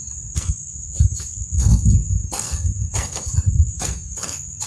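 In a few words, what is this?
hoe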